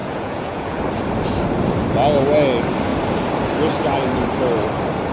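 Steady ocean surf and wind noise on a beach, with a few short wavering cries over it, first about two seconds in and again near the end.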